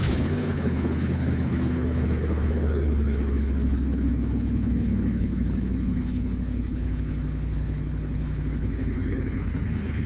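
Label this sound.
truck engine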